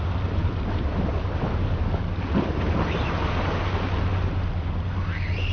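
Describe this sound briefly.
Small waves washing and breaking against a rock ledge, with wind buffeting the microphone; the wash swells up briefly a few times.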